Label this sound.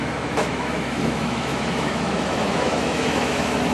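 background noise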